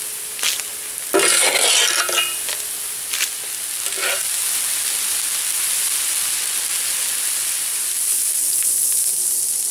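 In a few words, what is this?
sizzling water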